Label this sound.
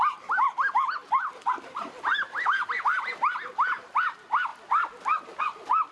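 animal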